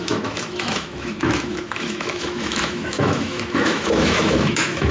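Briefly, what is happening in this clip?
Plastic bag of chicken pieces crinkling and rustling as it is handled, with scattered knocks and clinks on the kitchen counter.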